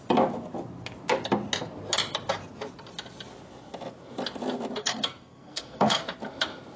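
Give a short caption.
Irregular small metallic clicks and clinks of a steel washer and nut being handled and started by hand onto the threaded stud of a battery hold-down bracket.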